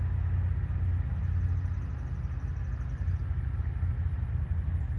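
Steady low rumble with no words. A faint, fast, high-pitched pulsing comes in about one and a half seconds in and lasts about two seconds.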